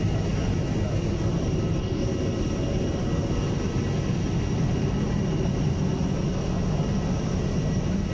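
Airliner engines running steadily after landing: a constant low roar with a thin high-pitched whine over it.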